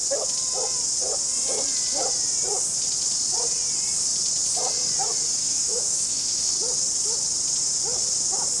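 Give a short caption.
A steady, high-pitched chorus of insects, crickets or cicadas.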